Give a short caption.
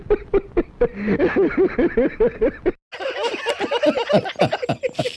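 A man laughing in quick, repeated bursts.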